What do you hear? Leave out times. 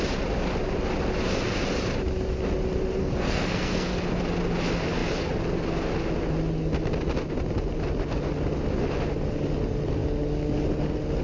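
Kawasaki Z1000 inline-four engine cruising at highway speed, heavily mixed with wind rushing over the camera microphone.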